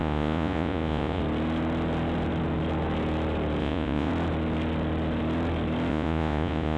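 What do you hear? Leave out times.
ATV (quad) engine running loud and close while riding, its pitch shifting with the throttle.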